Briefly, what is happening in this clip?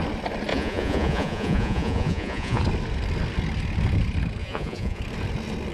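Mountain bike riding down a dirt singletrack: wind rushing over the microphone with the tyres on dirt and scattered clicks and rattles from the bike over bumps.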